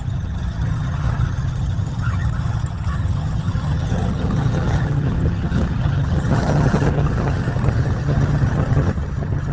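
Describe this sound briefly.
Driving noise from a small camera taped to the bonnet of a moving air-cooled VW Beetle: wind buffeting the microphone over a steady low rumble of car and road.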